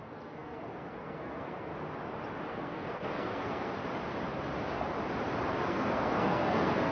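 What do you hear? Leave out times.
Seaside ambience of wind and surf.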